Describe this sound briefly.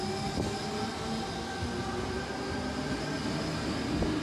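Sydney Trains double-deck electric train pulling away from the platform.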